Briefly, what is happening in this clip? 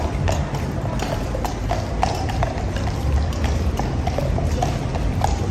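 Shod hooves of Household Cavalry horses clip-clopping at a walk on wet paving, a steady run of hoof clicks from several horses.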